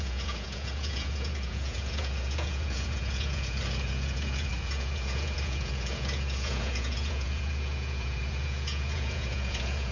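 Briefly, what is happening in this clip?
Kubota L5018 diesel tractor engine running steadily, a deep, even drone.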